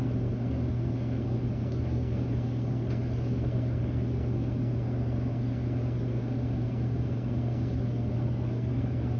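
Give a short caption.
A steady, unchanging low hum, like an appliance or electrical hum, with nothing else happening.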